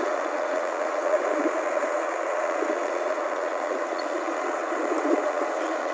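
JCB JS205 LC crawler excavator's diesel engine idling steadily, with a constant steady hum.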